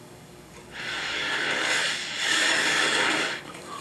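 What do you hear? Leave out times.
Breath blown through a jeweler's mouth blowpipe across an alcohol lamp flame, a hissing rush of air that heats a solder joint on a charcoal block.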